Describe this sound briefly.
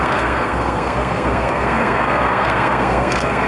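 Avro Lancaster's four Rolls-Royce Merlin V12 engines running at low power as the bomber rolls along the runway.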